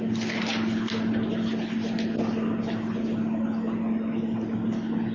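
Steady low electrical hum and background hiss of a room recording, with a few faint clicks about half a second in and a small knock near the middle.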